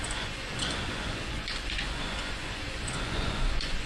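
Scattered clicks of a computer mouse and keyboard over a faint steady hiss: a single click about a second in, a quick cluster of three or four around the middle, and another near the end.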